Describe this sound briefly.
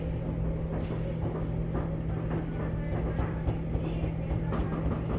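Steady low machinery hum and rumble in a bakery kitchen, with scattered soft taps and pats as fingertips press grooves into sesame-topped nan dough.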